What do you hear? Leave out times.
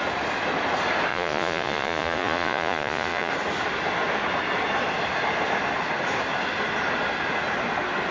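Freight train of grain hopper wagons rolling past: a steady rumble of steel wheels on the rails with scattered clicks as the wheels cross rail joints.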